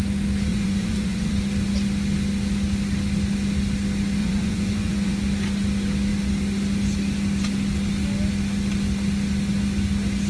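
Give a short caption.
Steady cabin drone inside a Boeing 737-700 parked at the gate, from the air-conditioning and ventilation, with one strong low hum over a soft rumble and hiss.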